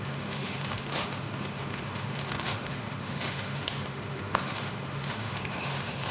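Plastic courier mailer bag crinkling and rustling as hands tear and pull it open, with a few sharp crackles of the plastic.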